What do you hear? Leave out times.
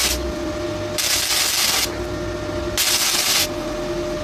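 Flux-core arc welding on thin exhaust pipe with a Flameweld multiprocess welder.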